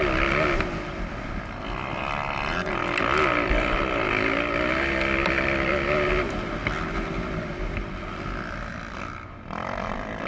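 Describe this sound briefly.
Motocross bike engine at race speed, revving up and falling back again and again as the rider accelerates, shifts and rolls off for corners, with wind rushing over the microphone.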